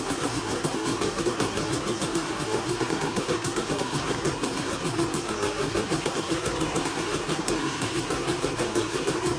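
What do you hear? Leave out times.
2001 Kawasaki KX250's single-cylinder two-stroke engine running.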